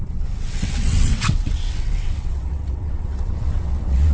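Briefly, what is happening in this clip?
Ford pickup truck driving on a snow-covered road, its engine and tyres making a steady low rumble inside the cab.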